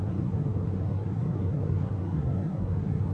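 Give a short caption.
Steady drone of an Embraer E190's GE CF34-10E turbofan engines heard inside the cabin beside the wing during the climb-out, a loud even rush with several low hums held steady underneath.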